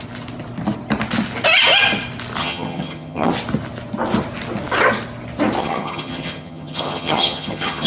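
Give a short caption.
Chihuahua puppy giving a string of short, high yips and little barks.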